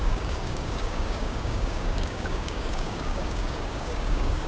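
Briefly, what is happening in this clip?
Steady rain: an even hiss of rainfall with scattered drop ticks and a low rumble underneath.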